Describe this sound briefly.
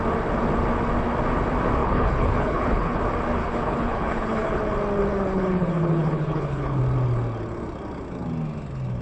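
E-bike rolling along at speed: a steady whirring hum from the wheels over low rushing noise.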